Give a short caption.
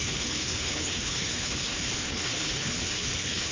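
Gravity-feed compressed-air paint spray gun hissing steadily while spraying paint onto a car door.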